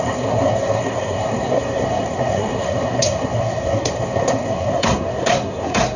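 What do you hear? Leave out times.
Hand hammer striking a red-hot square steel bar laid across a bench vise.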